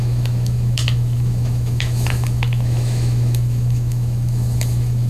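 A few sparse snips and clicks from small scissors cutting a thin plastic lighting-filter sheet, over a steady low hum.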